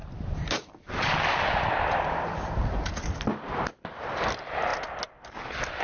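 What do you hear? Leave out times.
12-gauge shotgun shots.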